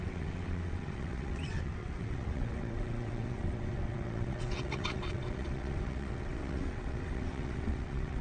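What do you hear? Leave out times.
Steady road noise heard from inside a moving car's cabin: the engine running and the tyres rolling on the highway, with the engine note drifting slowly up and down.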